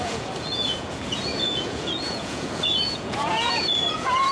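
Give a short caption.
A gull calling.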